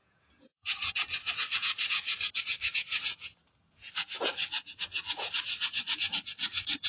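Quick, even back-and-forth rubbing strokes on a carved wooden figure as it is smoothed by hand, about nine strokes a second. They start about half a second in and break off briefly around three and a half seconds in and again near the end.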